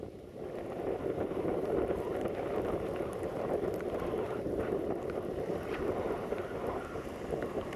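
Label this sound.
wind and locomotive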